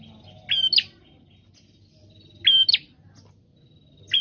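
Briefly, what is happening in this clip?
Rufous-headed tailorbird (prenjak kepala merah) calling.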